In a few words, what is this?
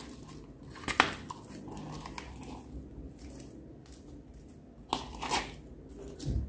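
slime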